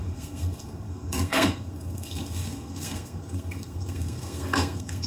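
Kitchen knife clattering against a wooden cutting board: one loud clatter about one and a half seconds in and a smaller one near the end, with faint handling clicks between, over a low steady hum.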